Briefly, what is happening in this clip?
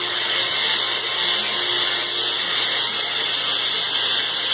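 Electric shaver running with a steady, even, high-pitched buzz.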